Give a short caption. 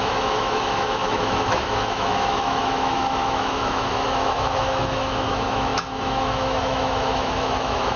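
The Ford E-350's 5.4-litre V8 idling with a low, steady rumble, with a few light clicks.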